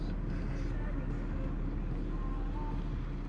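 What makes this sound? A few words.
car engine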